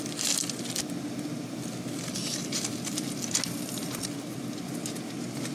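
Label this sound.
clicks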